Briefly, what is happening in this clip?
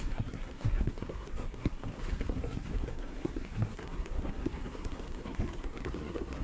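Light rain drizzling, a steady dense patter of many small drops.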